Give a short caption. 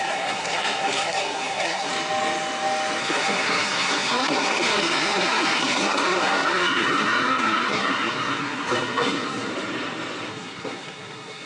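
Kotoden retro electric car No. 300 running slowly past during shunting.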